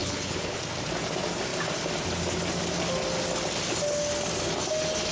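Butter melting and sizzling in a frying pan over medium heat, a steady even hiss, with the soft scrape of a spatula stirring it.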